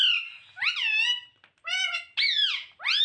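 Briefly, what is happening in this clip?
Pet rose-ringed parakeet calling.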